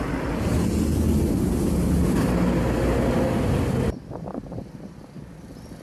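Road traffic passing close: a motorcycle and then a cement mixer truck go by, loud and steady. About four seconds in the sound cuts off abruptly to a much quieter background.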